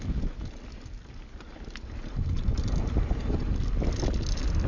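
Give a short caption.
Dartmoor Primal hardtail mountain bike ridden fast down a dirt singletrack: tyres rumbling over the dirt, wind buffeting the camera microphone, and the bike knocking and rattling over bumps.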